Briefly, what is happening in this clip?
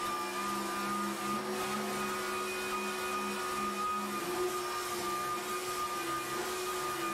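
Power tool's electric motor running at high speed, a steady whine over a hiss.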